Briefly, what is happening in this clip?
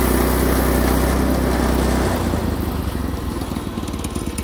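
Woodland Mills HM122 portable bandsaw mill running steadily, its gas engine under load as the blade cuts through a poplar log.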